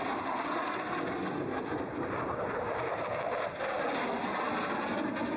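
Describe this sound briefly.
An F-16 fighter jet flying past overhead, its jet engine making a loud, steady rush of noise with faint tones in it that slowly sweep down and up as the aircraft moves across the sky.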